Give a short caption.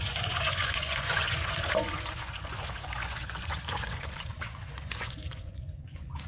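Thin fish curry poured from a metal pot into a steel bowl.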